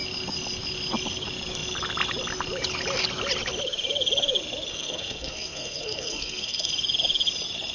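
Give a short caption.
Crickets chirping in steady, evenly repeating trills, with scattered soft crunching and rustling as wild boars and piglets root and feed on the ground. The background shifts abruptly a few times where separate trail-camera clips are joined.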